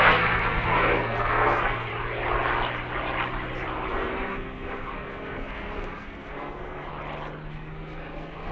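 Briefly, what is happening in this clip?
P-51D Mustang's Merlin V-12 engine running at display power as the fighter passes.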